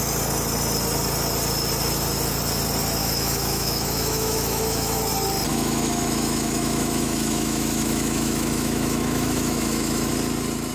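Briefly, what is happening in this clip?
Range-road RR032B band sawmill cutting through a log.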